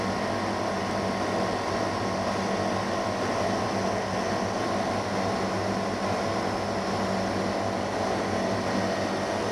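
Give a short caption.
Steady motor drone of running workshop equipment: a low hum and a faint high whine over an even rush of air.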